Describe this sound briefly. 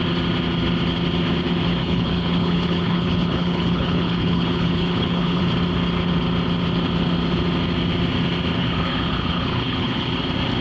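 An engine running steadily, with a constant high whine over a lower hum.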